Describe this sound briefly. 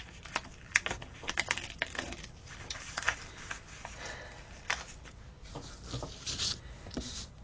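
Paper stickers being peeled off a sticker sheet and pressed onto planner pages, with soft paper rustling and scattered light taps and clicks.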